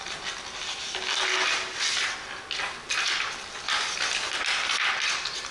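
Sheets of paper rustling and crinkling as they are handled close to a microphone, in several short, irregular bursts.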